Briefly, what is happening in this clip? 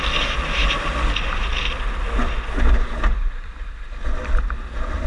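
Snowmobile engine running steadily while riding along the track.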